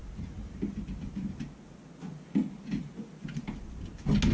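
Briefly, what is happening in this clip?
Hands working on an air-conditioning unit on a workbench: scattered soft clicks and rattles.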